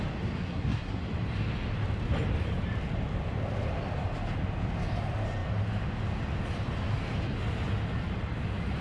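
Double-stack intermodal freight train passing close by: a steady rumble of steel wheels rolling on the rails, with a few faint clicks.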